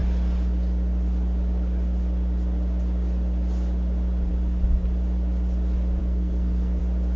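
A steady low hum with no change in pitch, and one faint knock about four and a half seconds in.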